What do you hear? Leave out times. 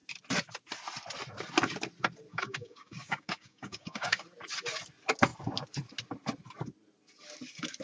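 A cardboard shipping case being opened by gloved hands: its flaps are pulled back and the boxes inside slid out, making a string of irregular scrapes, rustles and knocks.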